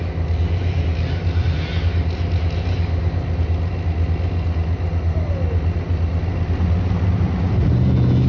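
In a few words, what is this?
engine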